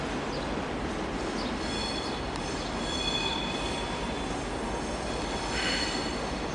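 Diesel-electric locomotive moving slowly over curved station track: a steady low rumble under a sustained high-pitched wheel squeal.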